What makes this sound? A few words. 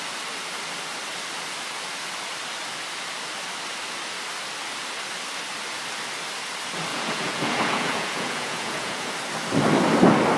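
thunderstorm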